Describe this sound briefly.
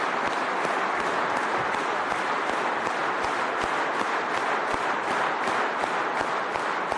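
A large assembled audience applauding steadily, the clapping falling into a regular rhythm in unison.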